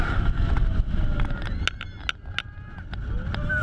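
Bolliger & Mabillard steel hyper coaster train running, heard from onboard as track rumble and wind on the microphone. About halfway through it drops quieter, with a few sharp rattling clicks, and near the end the rumble builds again under a rising tone.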